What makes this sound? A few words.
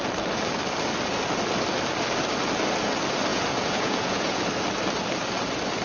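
rain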